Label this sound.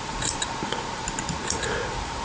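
scissors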